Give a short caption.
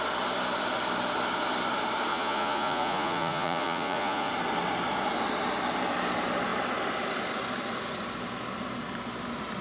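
Four JetCat P120 model jet turbines of a giant Airbus A380 model running as it taxis: a steady jet roar with thin high whines that slowly fall in pitch.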